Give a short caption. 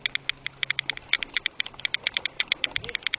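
Mountain bike rattling over a rough dirt trail: a dense, irregular run of sharp clicks and knocks from the bike and the camera's mount, with a faint steady hum underneath.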